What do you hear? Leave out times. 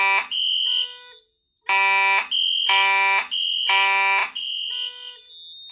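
Fire alarm horns on linked Simplex panels sounding in alarm, in the temporal-three pattern: three short blasts, a pause, and again, repeating. At least two horns are heard, blasting out of step with each other.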